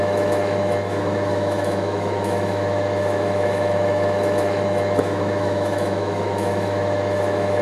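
A motor-driven machine running with a steady whirring hum. A faint click comes about five seconds in.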